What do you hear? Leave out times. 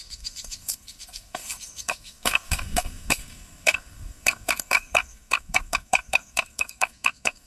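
Cleaver chopping lemongrass on a round wooden chopping board. A few separate cuts come first.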